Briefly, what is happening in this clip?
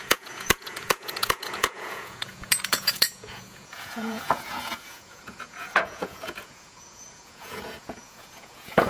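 Hammer striking a wooden door frame.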